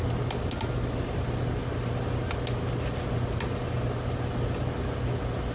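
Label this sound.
computer mouse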